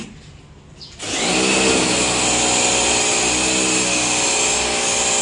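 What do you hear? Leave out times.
Electric pressure washer's motor and pump running with a steady whine.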